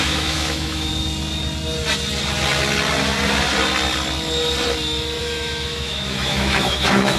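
Align T-REX 700L electric RC helicopter in flight: a steady rotor and motor drone whose pitch shifts slowly as it manoeuvres. Near the end comes a loud, rapid pulsing of the rotor.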